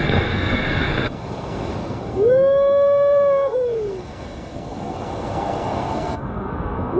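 Waterfall and river rushing steadily. Over the water, two long whooping yells rise and fall in pitch: one about two and a half seconds in that lasts over a second, and a shorter one near the end.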